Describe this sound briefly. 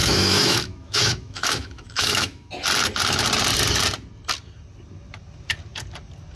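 Cordless impact driver hammering in six short runs, with pauses between, as it works loose the 15 mm control-arm bolts on the steering knuckle.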